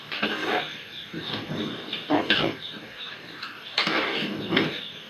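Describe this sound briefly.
A long metal spoon stirring rice and broth in an aluminium pot, scraping and knocking irregularly against the pot.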